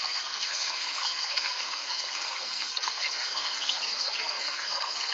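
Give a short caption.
Small garden pond waterfall splashing steadily over rocks into a shallow pool.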